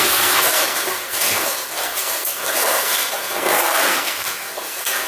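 A camouflage rucksack being handled and turned: its fabric rustles and scrapes as a side pouch is got at. The handling is loudest right at the start and again about four seconds in.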